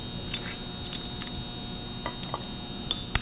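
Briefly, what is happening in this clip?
Sharp metallic clinks and taps as steel valve parts, valve guides and tools are handled and set down on a cast-iron Model A Ford engine block.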